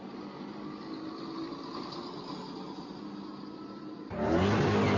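Steady vehicle and traffic noise heard from inside a moving car. About four seconds in, it cuts abruptly to a much louder, steady vehicle sound with a low drone.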